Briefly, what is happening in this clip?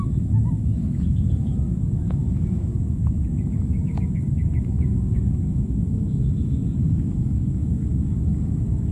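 Steady low outdoor rumble with a few short, high, arching animal calls scattered through.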